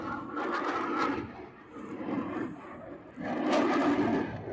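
Military jet's engine roar overhead, loud and swelling twice.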